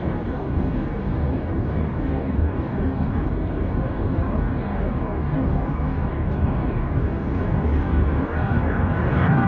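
Boeing 757-200's twin Pratt & Whitney PW2000-series turbofan engines at takeoff power, heard from a distance: a steady low rumble through the takeoff roll and rotation. About nine and a half seconds in it grows clearly louder and gains a rasping edge as the jet climbs out toward the listener.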